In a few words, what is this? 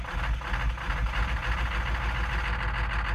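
engine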